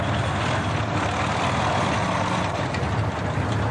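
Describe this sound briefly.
Diesel engine of a BMP-1 tracked infantry fighting vehicle running under load as it drives off-road, its pitch rising and falling.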